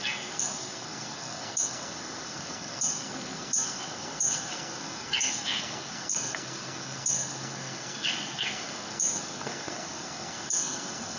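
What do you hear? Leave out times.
Woodland ambience.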